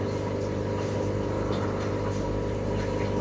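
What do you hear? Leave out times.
Steady hum of a running motor or appliance: a low drone with several even tones above it.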